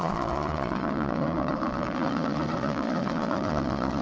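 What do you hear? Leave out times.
Small engine of a motorized railcart running steadily as the cart rolls along the rails under way.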